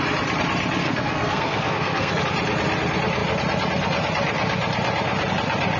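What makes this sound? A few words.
diesel engine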